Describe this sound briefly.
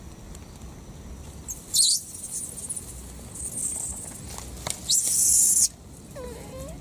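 A baby monkey giving short calls that rise in pitch, about seven of them spread out, over a steady low rumble.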